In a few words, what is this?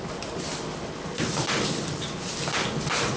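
animal call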